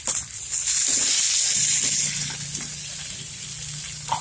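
Chopped tomato tipped into a hot frying pan of calabresa sausage, onion and pepper frying in the sausage's own fat, setting off a loud burst of sizzling about a second in that settles to a steady quieter sizzle. A few knocks of the bowl and a silicone spatula against the pan at the start and near the end.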